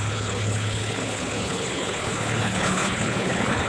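A steady low mechanical hum with an even rushing noise over it. The hum's low band eases about one and a half seconds in, while a higher hum line grows stronger toward the end.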